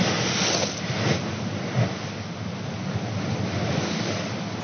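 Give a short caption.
Bow wave of a Thames sailing barge rushing and splashing as the hull drives through the water in a force 5 wind, with wind noise on the microphone.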